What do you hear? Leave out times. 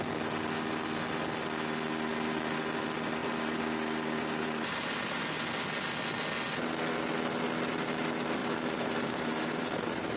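Engine and propeller of a Tucano ultralight aircraft running steadily in flight, heard from on board.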